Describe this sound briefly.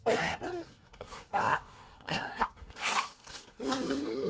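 A person's voice making short wordless vocal sounds.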